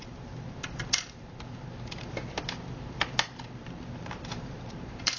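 Scattered small plastic-and-metal clicks and taps as two laptop SO-DIMM RAM modules are released from their spring retaining clips and slid out of their slots. A faint steady low hum lies underneath.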